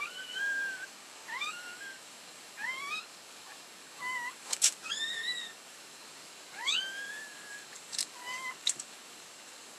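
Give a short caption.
Newborn puppies squealing: a string of thin, high cries, each rising in pitch, about seven in all, with a few sharp clicks in among them.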